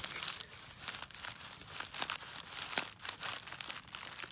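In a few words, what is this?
leaf litter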